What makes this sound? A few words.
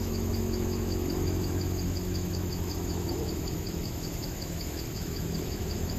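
insects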